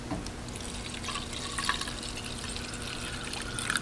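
Coleman camp fuel poured from its can through a filter funnel into a camp stove's fuel tank: a faint liquid trickle with light drips.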